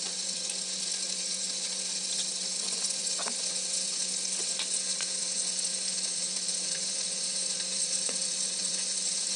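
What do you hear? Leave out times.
Mutton pieces and onions sizzling in oil in a pot, with a spatula stirring and scraping against the pot.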